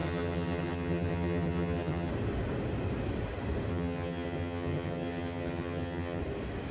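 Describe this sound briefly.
Freight train cars rolling past.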